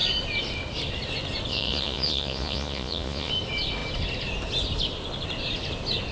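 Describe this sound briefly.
Several small songbirds chirping and trilling without pause, many short calls overlapping, over a low, even background rumble, with a few brief knocks.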